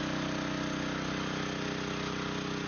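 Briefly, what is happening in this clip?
Engine of a Jansen RD-500 tracked mini dumper with hydrostatic drive, running steadily under load as the fully loaded machine climbs a steep slope.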